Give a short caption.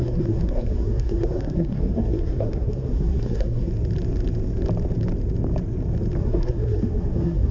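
Cyclocross bike ridden at race pace off-road: a steady, loud rumble of wind and rattling on the microphone.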